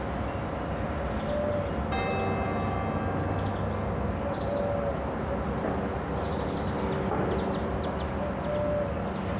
Villa Arson, Nice, France - Bells and Birds near Villa Arson
Besides the birdlife and traffic around the Villa Arson a bell is slowly tolling from the church of St Batholome.